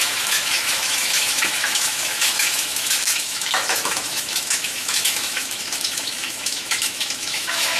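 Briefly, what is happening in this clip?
Eggs frying in hot oil in a skillet, sizzling with many sharp crackles and pops. The sizzle starts suddenly as the first egg drops into the pan.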